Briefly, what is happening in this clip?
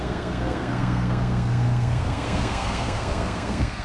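Traffic on a rain-soaked road: tyres hiss through the surface water over a low steady engine hum.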